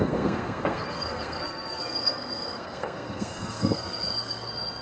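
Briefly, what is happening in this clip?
An R62A subway train pulls into the station.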